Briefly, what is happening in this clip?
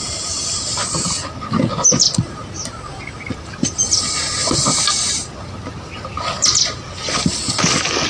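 Scattered taps, knocks and scrapes of a stick on dry soil and plants as a snake is steered toward a plastic bottle.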